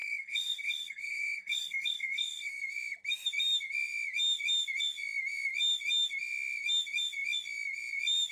Sound effects > Objects / House appliances
WHSTMech-Blue Snowball Microphone, CU Whistle, Samba, Rhythm Nicholas Judy TDC
A samba whistle rhythm.
Blue-brand, Blue-Snowball, brazil, rhythm, samba, whistle